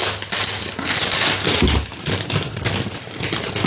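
Convenience-store food wrapper crinkling in irregular bursts as it is handled and unwrapped.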